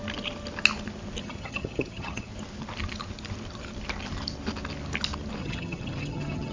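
Close-up eating sounds: chewing, with small clicks of wooden chopsticks against the plate and one sharper click about half a second in.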